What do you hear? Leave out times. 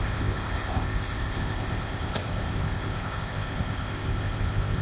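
Engines of heavy work vehicles running steadily, their low rumble rising and falling in steps.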